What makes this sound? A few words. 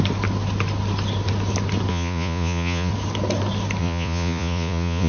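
cat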